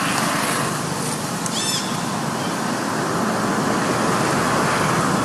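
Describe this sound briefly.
Steady outdoor background noise.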